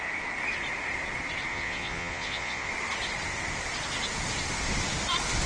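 Small birds giving brief, high chirps now and then over a steady high-pitched drone, with a low rumble building near the end.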